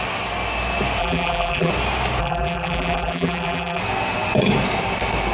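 Several knocks and clicks of hard plastic and metal parts of an LED beacon light being handled, the loudest about four seconds in, over a faint steady hum.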